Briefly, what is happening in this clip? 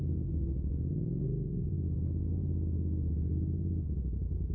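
A Polaris RZR side-by-side's engine runs steadily at low revs.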